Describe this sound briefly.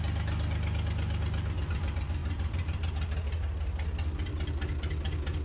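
UTB U445 DT tractor's diesel engine running steadily with a deep, fast-pulsing rumble, heard from inside the cab, with no muffler on its exhaust.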